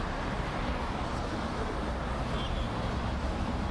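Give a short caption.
Steady city road traffic: cars and taxis driving past close by at a busy intersection, a continuous rumble with no single event standing out.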